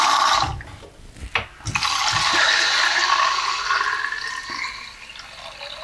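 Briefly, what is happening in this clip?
Water running from a kitchen tap into a sink as a container is rinsed out, in three spells with short pauses between.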